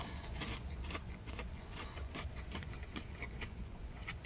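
A person quietly chewing a chicken nugget: soft, irregular wet mouth clicks, with one sharper click near the end, over a low steady hum.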